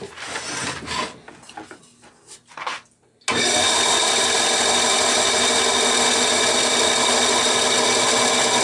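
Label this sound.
bandsaw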